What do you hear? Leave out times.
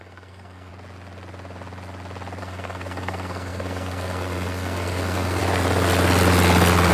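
Mil Mi-24 helicopter flying in and past.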